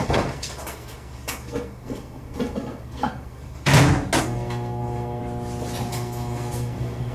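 A microwave oven door shuts with a loud clunk about four seconds in. Right after, the oven starts running with a steady electrical hum. Before that there are a few lighter knocks and clatters of handling.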